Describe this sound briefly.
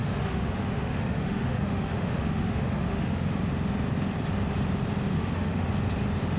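GX2113 wood chipper, driven by a large electric motor, running and chipping wood, with a working excavator's engine alongside: a steady, loud mechanical din.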